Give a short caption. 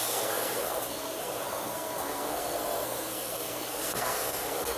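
Miele Classic canister vacuum cleaner running steadily as its plain suction floor head, with no spinning brush, is pushed over a thick rug. Three sharp knocks break through.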